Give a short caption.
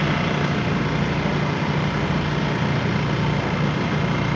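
Engines running steadily, a continuous drone with an even low throb.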